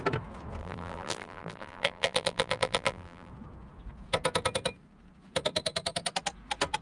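Three runs of rapid, evenly spaced clicking, about ten clicks a second, each run lasting around a second.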